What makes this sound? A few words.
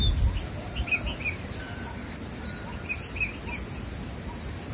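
insects and birds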